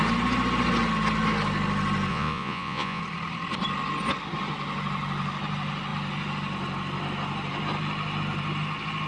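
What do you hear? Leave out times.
JCB 3DX backhoe loader's diesel engine running under load as the front bucket pushes and scoops soil.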